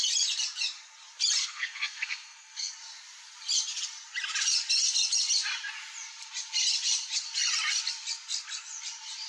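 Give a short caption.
Birds squawking in repeated short, harsh calls throughout.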